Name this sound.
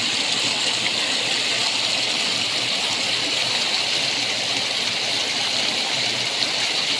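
flowing water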